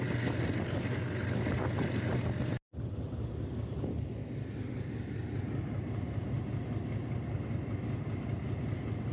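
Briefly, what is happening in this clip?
Diesel locomotives hauling a train at speed, heard from on board: a steady low engine drone under a continuous rattle of the running train.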